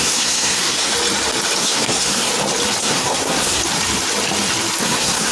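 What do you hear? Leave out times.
Raw potato sticks deep-frying in hot oil as more are dropped in by hand: a steady sizzle with scattered small crackles.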